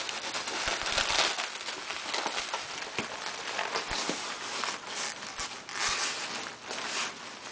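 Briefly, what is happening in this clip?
Plastic bubble wrap crinkling and rustling as hands pull it away from around a clock in a cardboard box, an uneven run of crackles and rustles.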